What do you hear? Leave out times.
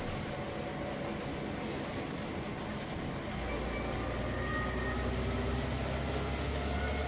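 Scania OmniCity city bus heard from inside the cabin: its Scania DC9 five-cylinder diesel engine and ZF 4HP 502 automatic gearbox run steadily.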